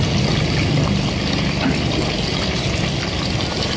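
Hot oil bubbling and sizzling in a deep-fry pot, a steady hiss with a few faint crackles.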